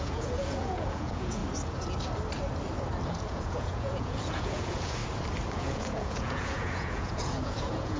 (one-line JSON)
{"title": "London Borough of Newham, UK - walk from Pudding Mill Lane train station to Olympic view platform", "date": "2012-03-14 12:18:00", "latitude": "51.54", "longitude": "-0.02", "altitude": "7", "timezone": "Europe/London"}